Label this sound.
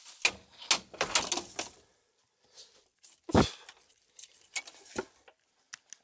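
wrench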